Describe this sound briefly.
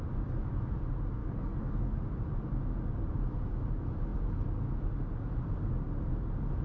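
2022 Hyundai Tucson SEL AWD driving at a steady speed: a constant rumble of tyre, road and engine noise with no changes in pace.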